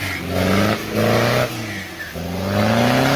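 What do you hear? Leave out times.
Off-road 4x4's engine revving repeatedly under load as it churns through deep mud, its pitch rising and falling several times.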